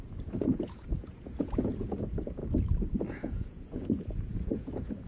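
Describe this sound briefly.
Wind rumbling on the microphone and sea water lapping and slapping against a fishing kayak's hull, in uneven low thumps.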